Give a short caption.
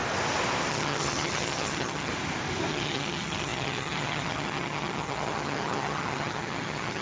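Caterpillar 320D tracked excavator's diesel engine running steadily as the machine slews and lowers its boom into a roadside ditch, with road traffic swelling past several times.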